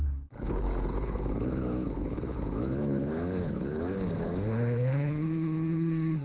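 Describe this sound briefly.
Honda CR250's 250 cc single-cylinder two-stroke engine running hard under throttle, rising and falling in pitch through gear changes.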